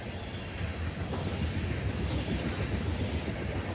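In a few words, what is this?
freight train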